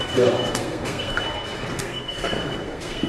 Moyeuvre-Grande, France - Asphyxiant gas in the mine
Exploring a district in the underground mine where asphyxiant gas level is high. We have some Drager gas detectors. At 2:50 mn, the first detector is shouting, telling us it's dangerous. There's not enough oxygen (16% oxygen, this is 50% the oxygen you need in a normal level, and very too much carbon dioxide). We are going more far than dangerous, that's why it's shouting hardly during all the recording. In fact, we try to reach some stairs, written on the map, in aim to climb to an upper level. It's not very distant from the tunnel where we are. It would means a better air, because carbon dioxide is heavier than air. Unfortunately, the stairs are too far for us, going there would means to reach a district where oxygen level is 14%. This kind of level causes death within 5 to 10 minuts, no more. It means we encountered a defeat and we can't explore an entiere district where there's an enormous stone crusher (written on the map as a gigantic machine).
14 January, ~09:00